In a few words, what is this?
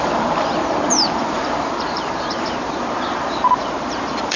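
outdoor ambience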